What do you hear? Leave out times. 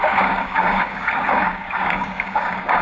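Steady rush of wind on the microphone and water streaming and splashing past the hull of a 505 racing dinghy sailing fast, with spray coming off the bow.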